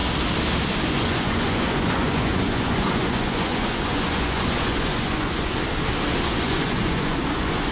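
Ceccato Antares rollover car wash running: its spinning brushes scrub the car while water sprays over it, a steady, even rushing noise.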